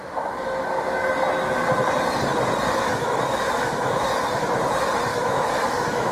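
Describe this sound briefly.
A London Midland Class 350 Desiro electric multiple unit passes slowly, with a steady hum and whine from its traction equipment.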